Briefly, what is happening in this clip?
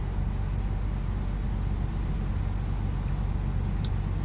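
Truck engine running steadily at cruising speed, heard from inside the cab, with a low hum under road and tyre noise.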